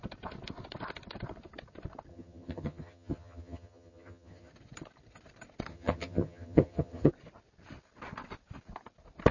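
Irregular knocks, taps and clunks of pipework and an old unit casing being worked loose by hand, with a few sharper knocks about seven seconds in and again near the end.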